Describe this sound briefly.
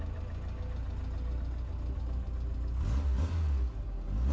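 Ford Escort RS2000's freshly rebuilt 2.0-litre four-cylinder engine idling steadily.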